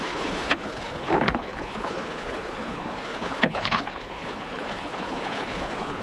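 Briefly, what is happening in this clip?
Brook water rushing over rocks around a canoe in a shallow riffle, a steady wash of noise.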